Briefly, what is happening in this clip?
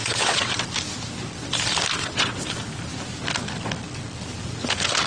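Thin Bible pages rustling as they are turned, in several short rustles with quiet gaps between.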